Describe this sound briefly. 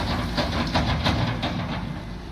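Valtra T174e tractor's six-cylinder diesel engine running steadily under load as the front loader works a gravel pile.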